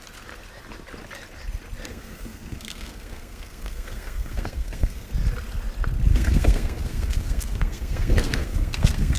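Mountain bike descending a dirt singletrack: tyre rumble and rattling clicks from the bike over the rough trail, with wind on the chest-mounted camera's microphone. It grows louder and rougher about five and a half seconds in.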